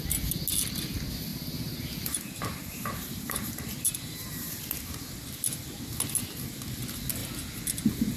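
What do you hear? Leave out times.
Hechi shak (leafy green) stems being picked by hand.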